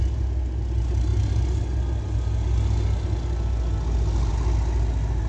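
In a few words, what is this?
diesel train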